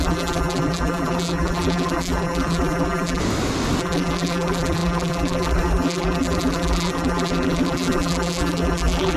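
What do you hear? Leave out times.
Mountain stream water rushing, a steady even roar.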